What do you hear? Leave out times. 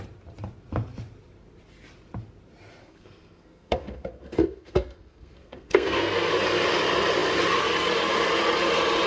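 A few light knocks and clicks.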